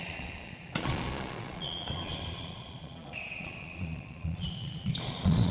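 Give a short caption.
Badminton rally in a large echoing hall.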